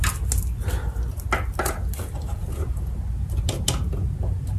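Irregular light clicks and taps of a caliper being worked into place against the rear axle and chain adjuster on a motorcycle swingarm, to measure the chain adjustment.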